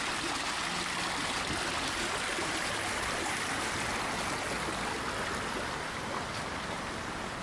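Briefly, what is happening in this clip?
Small fountain splashing over a boulder into its stone basin.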